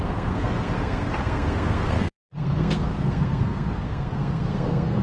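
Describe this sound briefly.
City street ambience: steady traffic noise with passing cars and indistinct voices of people nearby.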